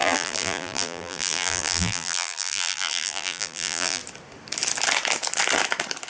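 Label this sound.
foil wrapper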